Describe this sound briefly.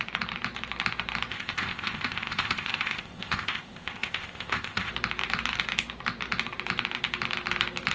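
Typing on a custom KBD8x MKII mechanical keyboard with a polycarbonate plate, lubed Gazzew Boba LT linear switches and PBT keycaps: a fast stream of deep, thocky key strikes.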